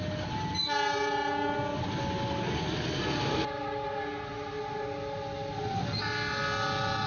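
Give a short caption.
Indonesian diesel locomotive air horns sounding the semboyan 35 signal.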